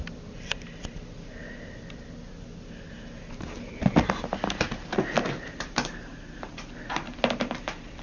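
Soft rustling of clothing with light scratchy clicks as a small kitten climbs onto a person's lap, the clicks thickest about three and a half to five and a half seconds in.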